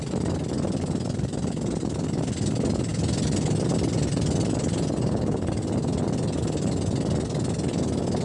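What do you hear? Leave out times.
Boat engine running steadily.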